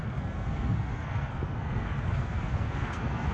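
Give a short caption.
Loud, steady rush of freeway traffic.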